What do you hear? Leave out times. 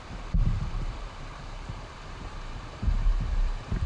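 River water rushing steadily over shallow rapids, heard close by, with irregular low thumps and bumps scattered through it.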